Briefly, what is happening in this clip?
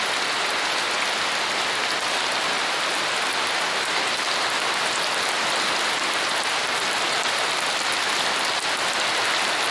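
Steady rain falling onto puddles on a wet paved surface: an even hiss flecked with fine ticks of individual drops, unchanging in strength.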